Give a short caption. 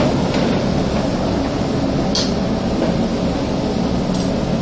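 Cooking at a stove: a steady background hum with scattered sharp clinks and knocks of utensils, jars and containers against a pan.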